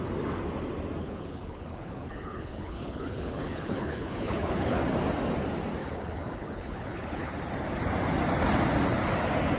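Small sea waves breaking and washing up a sandy beach. The surf swells louder about five seconds in and again near the end.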